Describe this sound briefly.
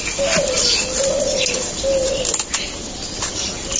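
A dove cooing.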